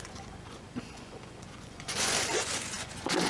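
Thin plastic packaging crinkling and rustling as it is handled. It starts about halfway through, after a quiet stretch, with a louder burst of rustling near the end.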